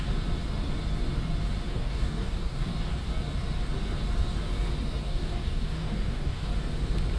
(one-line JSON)
{"title": "Zentralbibliothek @ TU Berlin - Fensterschließung", "date": "2022-02-10 14:33:00", "description": "Special Thanks to the Pförtner for opening the windows for me", "latitude": "52.51", "longitude": "13.33", "altitude": "36", "timezone": "Europe/Berlin"}